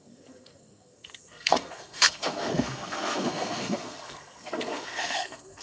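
A hooked shabbout fish thrashing and splashing at the river surface as it fights the line, in several splashy bouts starting about one and a half seconds in.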